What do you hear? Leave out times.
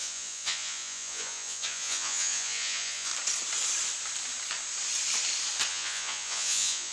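Hockey skate blades scraping and carving on rink ice over a steady high hiss.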